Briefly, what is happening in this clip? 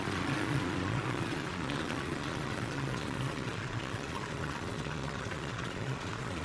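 Small air compressor running with a steady low hum, pumping air through a jar of gasoline to drive the vapour into soapy water. A few faint clicks sound over it.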